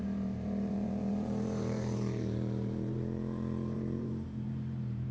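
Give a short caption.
Motorcycles riding through a bend and passing one after another, about four passes, their engines revving with the pitch rising and dropping as they accelerate and shift.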